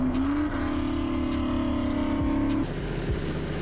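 High-performance car engines at full throttle during a roll race; the engine note rises a little, holds a steady high pitch, and falls away about three seconds in as the throttle lifts.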